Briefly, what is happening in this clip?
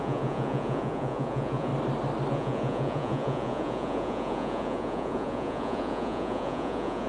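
Steady rushing background noise.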